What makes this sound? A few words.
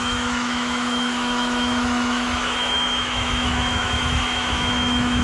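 electric motor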